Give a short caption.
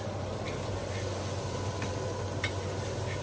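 Noodles stir-frying in a wok: a steady sizzle.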